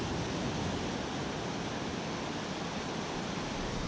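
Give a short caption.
Steady rush of breaking surf and foam washing up and back over the sand.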